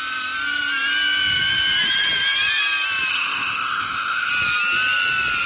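DJI Avata ducted quadcopter hovering: a steady, high-pitched propeller whine made of several tones that waver slightly, cutting off suddenly near the end.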